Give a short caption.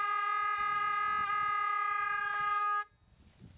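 A pair of gyaling, the Tibetan double-reed oboes, play a final long held note.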